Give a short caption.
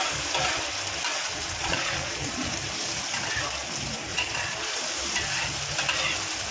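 Oysters and egg frying on a large flat pan, sizzling steadily, with metal spatulas scraping and clicking against the pan as the food is turned and chopped.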